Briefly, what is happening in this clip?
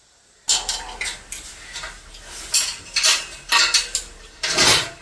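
Metal clicks and clinks as an M6 bolt is turned into a steel rack joint with a screwdriver and its nut is held by hand, with several sharper knocks of metal on metal.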